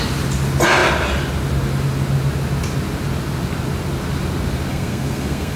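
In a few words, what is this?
breathing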